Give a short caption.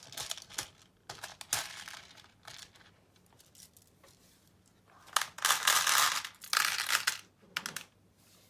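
Plastic pony beads clicking and rattling as handfuls are scooped from a loose heap and dropped into the compartments of a plastic organiser box. It comes in scattered bursts of clatter.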